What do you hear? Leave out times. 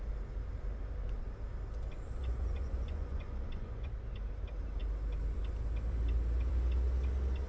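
Steady low engine drone and road noise of a Volvo VNL860 semi truck driving on the highway, heard inside the cab. The drone changes in pitch and level a few times.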